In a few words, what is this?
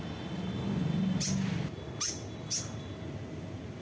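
bird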